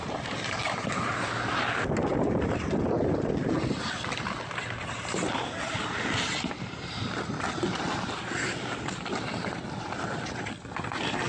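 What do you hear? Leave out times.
Ice hockey play: skate blades scraping and carving on the ice, with the sharp clacks of sticks hitting the puck and each other scattered through.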